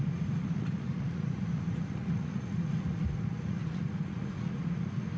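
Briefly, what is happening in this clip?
Steady low rumble with a hiss above it, the cabin background of a Boeing 787 airliner: the air-conditioning and ventilation hum.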